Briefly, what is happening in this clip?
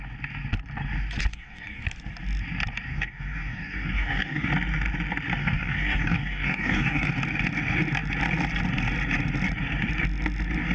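Dog sled sliding over snow: a steady hiss and scrape from the runners, with frequent knocks as the sled bumps along.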